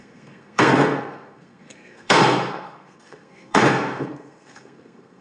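Rubber mallet striking a torn-down Briggs and Stratton small engine three times, about a second and a half apart, each whack ringing on briefly before it dies away.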